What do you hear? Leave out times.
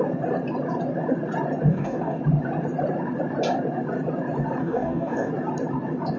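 Steady drone of an airliner's engines and rushing air, heard from inside the passenger cabin in flight.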